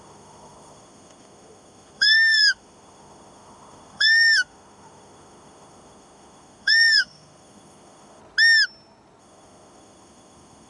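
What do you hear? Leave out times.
Roe deer fiep call, the high squeak that draws a roe buck in the rut.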